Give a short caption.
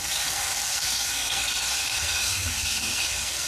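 Raw chicken thighs sizzling in hot olive oil in a cast-iron skillet as they are laid in to sear.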